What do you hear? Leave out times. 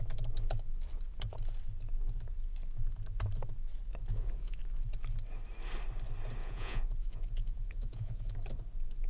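Typing on a computer keyboard in quick, irregular keystrokes, over a low steady hum.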